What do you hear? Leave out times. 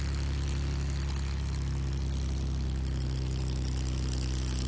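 P-51D Mustang's Merlin V-12 engine and propeller running steadily with a loud, deep drone, growing slightly louder over the stretch.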